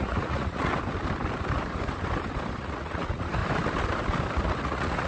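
Strong gusting wind from a hurricane's outer bands buffeting the microphone, over the rush of heavy surf breaking on the beach. The gusts swell stronger about three and a half seconds in.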